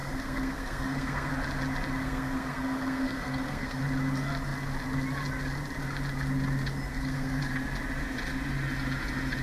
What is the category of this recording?
Soundscapes > Nature